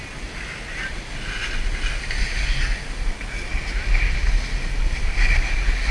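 Skis sliding downhill over packed snow, their edges scraping in uneven swells, with a low rumble of wind on the microphone.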